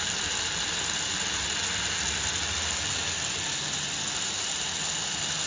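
Chicken, tomato and capsicum in a watery sauce simmering and sizzling steadily in an aluminium frying pan as the added water cooks off, with a low steady hum beneath.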